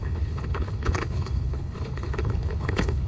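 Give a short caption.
Light plastic clicks and rattles as toy tyres are handled and pushed onto the metal axle rods of a plastic toy truck chassis.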